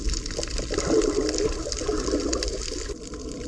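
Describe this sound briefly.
Muffled underwater water noise from a camera held underwater: a steady low rumble with swells of gurgling now and then and scattered small clicks.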